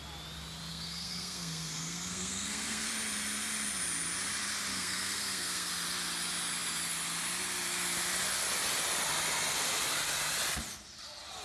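Turbocharged diesel pulling tractor under full power down the track, its turbo whine rising over the first few seconds and then holding high above the engine. Near the end a single sharp bang, after which the engine sound falls away: the engine has let go and the tractor is on fire.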